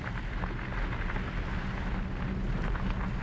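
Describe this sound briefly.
Riding noise from a Specialized Epic Evo Expert mountain bike on a loose, gravelly dirt trail: steady wind rumble on the microphone mixed with tyres crunching over the gravel.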